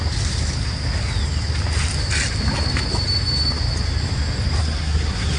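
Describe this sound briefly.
Forest outdoor ambience: a steady high insect drone over a low rumble.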